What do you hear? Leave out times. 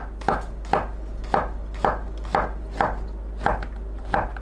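Chef's knife slicing king oyster mushrooms into strips on a wooden cutting board: one cut, a short pause.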